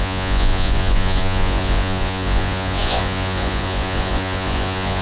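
Low steady hum and faint rustling, with one sharp click about two and a half seconds in and a fainter click near the end.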